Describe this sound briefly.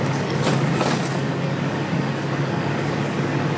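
Tractor-trailer's diesel engine and tyre and road noise heard inside the cab while driving at steady speed: a constant drone.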